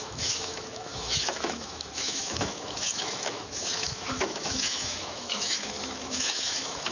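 Traditional long-stalked broom (okoba) swept across a bare dirt yard: a steady run of short, scratchy swishes, roughly two strokes a second.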